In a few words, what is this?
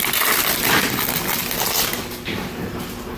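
card pack wrapper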